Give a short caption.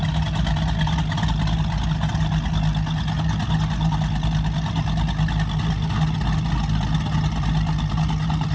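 Baja Outlaw 33 SST offshore powerboat idling steadily, its exhaust note low and even with no revving.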